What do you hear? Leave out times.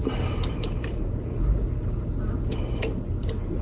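Wrench turning the pulley nut on a marine engine's seawater pump: scattered light metal ticks.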